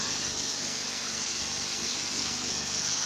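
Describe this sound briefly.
Steady hiss of a high-pressure water spray from a washer lance striking stainless steel as an IP67-rated checkweigher is washed down.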